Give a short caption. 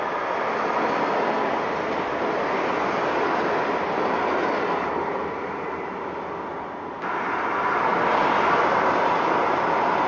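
Strasbourg Eurotram running on its rails.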